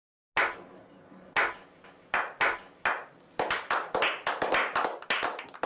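After about a second of silence, a small group of people start clapping. Slow single claps about a second apart quicken into faster, steady applause.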